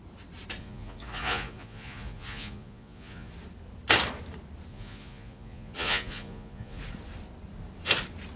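Steel garden spade being driven into and turning over dark bed soil: a gritty scrape with each stroke, the strongest about two seconds apart.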